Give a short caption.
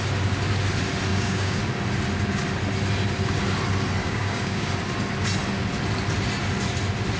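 Tank cars of a Union Pacific manifest freight train rolling past close by, with a steady rolling noise of wheels on rail.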